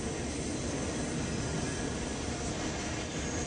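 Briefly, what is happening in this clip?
Union Pacific freight train of autorack cars rolling past close by: a loud, steady rumble of steel wheels on rail that keeps on without a break.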